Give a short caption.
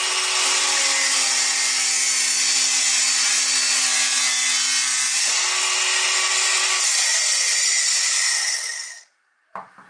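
Angle grinder with a thin cut-off disc spinning up and cutting through the plastic case of an R/C servo.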